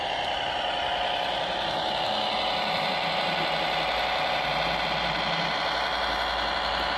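Radio-controlled model tractor driving, with a steady engine-like drone.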